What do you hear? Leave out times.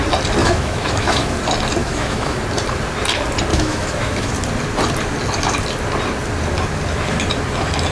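Close-miked eating sounds: chewing with many small wet mouth clicks and smacks as fried rice and siomai are eaten by hand.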